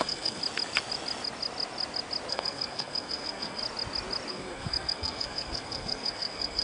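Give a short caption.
An insect chirping in rapid, even pulses, high in pitch.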